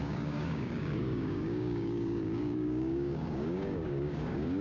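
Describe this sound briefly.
1996 Honda XR100R's small air-cooled four-stroke single-cylinder engine under race throttle, revving up and dropping back again and again as the rider opens and closes the throttle.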